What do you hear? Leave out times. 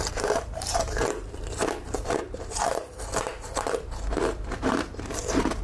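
A person biting and chewing a thin disc of hard ice.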